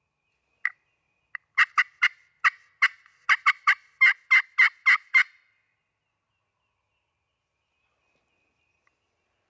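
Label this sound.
turkey call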